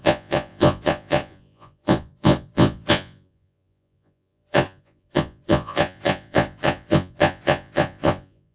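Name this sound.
hammer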